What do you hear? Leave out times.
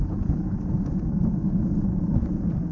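Steady wind and rolling rumble picked up by a GoPro action camera's microphone while a bicycle rides along a paved path.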